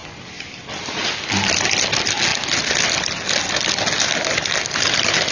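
Dry, brittle crackling and crinkling that starts about a second in and runs on densely: crisp kori rotti rice wafers being broken and crushed by hand.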